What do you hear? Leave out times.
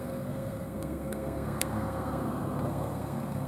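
Steady mechanical drone: a constant low hum with a steady higher tone above it, like an engine or machine running without change.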